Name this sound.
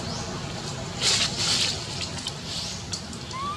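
animal call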